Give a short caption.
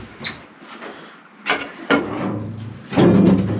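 Shovel scraping into sand and broken brick and tipping it, in a few long scrapes, with sharp knocks and clatter of rubble and tools in between.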